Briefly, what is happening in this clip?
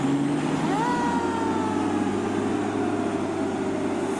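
Pierce fire engine responding: engine and vehicle noise.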